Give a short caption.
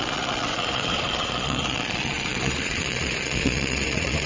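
Tractor diesel engine idling steadily.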